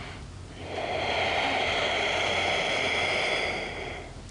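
A woman's long, audible breath, one smooth rush of air about three and a half seconds long that swells and then fades.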